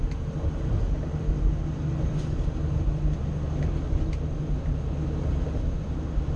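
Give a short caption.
In-cab sound of a 2012 Kenworth W900L truck driving at highway speed: the 600 hp Cummins ISX diesel engine drones steadily under tyre and road noise.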